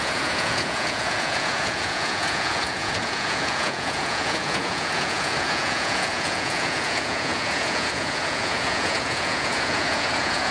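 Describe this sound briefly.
Small hail mixed with rain falling steadily on wet pavement and parked pickup trucks, a dense hiss with fine ticking.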